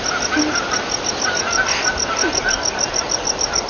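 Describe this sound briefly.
Insects chirping in a fast, even pulsing trill over a steady high hiss.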